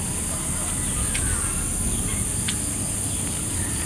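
Insects, crickets or cicadas, trilling steadily in one continuous high-pitched band, with a low rumble and a few faint clicks underneath.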